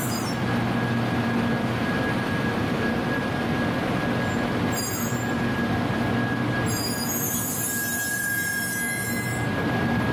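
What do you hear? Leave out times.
Class 923 Doctor Yellow shinkansen train rolling slowly over the rails, wheels squealing with a steady high tone over a continuous running rumble.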